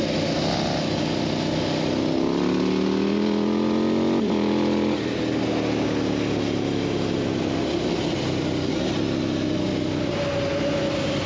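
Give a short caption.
Sport quad engine running hard.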